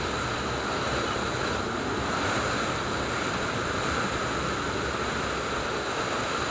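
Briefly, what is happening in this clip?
Wind rushing over the microphone of a Bajaj Dominar 400 motorcycle riding at speed, with the bike's single-cylinder engine and tyre noise underneath.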